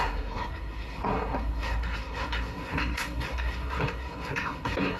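Several sharp plastic clicks and knocks as a two-pole plug-in circuit breaker is worked and pressed into place on the panel board.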